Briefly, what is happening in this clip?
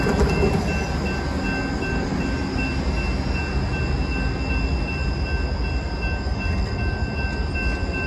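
Low, continuous rumble of a train out of view.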